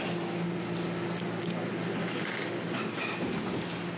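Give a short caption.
Toronto Rocket subway train running, heard from inside the car: a steady motor hum over the rumble of the wheels on the rails.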